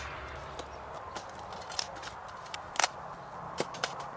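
Shovel digging and striking rocks in a post hole: a handful of sharp clinks and knocks from about two seconds in, the loudest about three seconds in, against scraping of soil.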